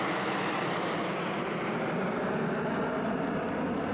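A formation of nine JASDF F-15 and F-4 fighter jets flying over, their jet engines making a steady rumble.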